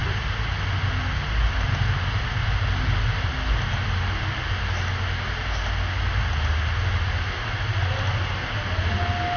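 Computer mouse clicking every second or two, each click a quick double tick, over a steady hiss and low hum from the recording.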